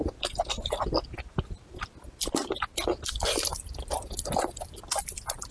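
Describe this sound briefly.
A person chewing and biting close to the microphone, eating braised pork trotter, with a dense run of small irregular clicks.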